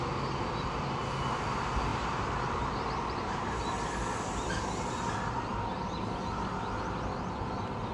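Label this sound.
electric train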